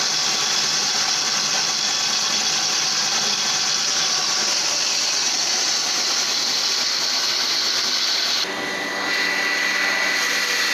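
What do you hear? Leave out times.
Small combined grain mill and huller running steadily.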